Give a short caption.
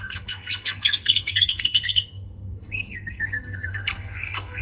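White-eared bulbul singing.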